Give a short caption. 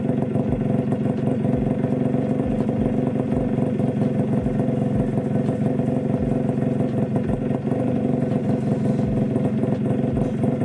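Suzuki Shogun's two-stroke single-cylinder engine, running on a newly fitted iridium spark plug. It is revved.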